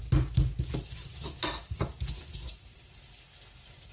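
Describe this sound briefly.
Stone pestle pounding and grinding in a stone mortar (Indonesian ulekan and cobek).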